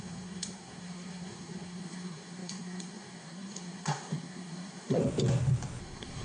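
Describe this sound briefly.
Scattered small clicks and light rustling of hands handling laptop parts and tape while refitting the display cable and screen panel, with a steady low hum underneath.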